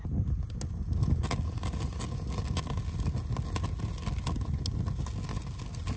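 Small wood fire crackling, with scattered sharp pops, over a steady low rumble.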